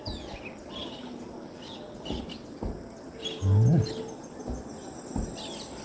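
Birds chirping in short, falling notes every second or so over a faint, even outdoor background. A short pitched call, louder than the chirps, comes about three and a half seconds in.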